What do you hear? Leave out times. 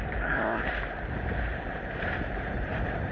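Sea surf washing and breaking around a swimmer, with wind buffeting the camera microphone: a loud, steady rush with a heavy low rumble.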